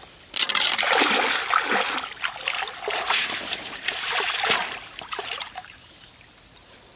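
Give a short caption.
Shallow river water splashing and sloshing as a man wading in it sweeps water with his foot toward a fine-mesh net and handles and lifts the net, water running off the mesh. The splashing comes in irregular bouts.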